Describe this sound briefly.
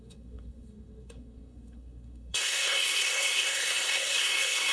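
Pencil and awl marking small wooden pieces on a metal saw table: faint scratches and light taps over a low steady hum.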